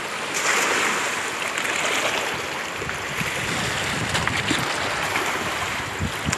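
Fast, muddy river rushing steadily, with wind buffeting the microphone. A few brief knocks near the end.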